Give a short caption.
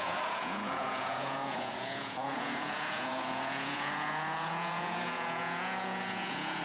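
Several bilcross race cars' engines revving hard and easing off as they race, their pitch climbing and dropping again and again through gear changes.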